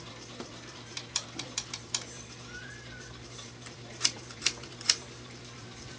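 Coins dropped into the top of a homemade ballpen vending machine: a run of small clicks, then three sharper, louder clicks about half a second apart.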